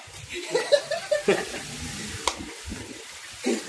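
Handling noise from a small clip-on wireless microphone being fiddled with at the chest: soft rustling with two sharp clicks about a second apart, under faint murmured voices.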